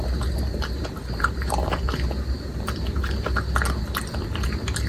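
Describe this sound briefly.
A raccoon chewing and crunching peanuts: a faint, irregular run of small crunches and clicks, over a low steady hum.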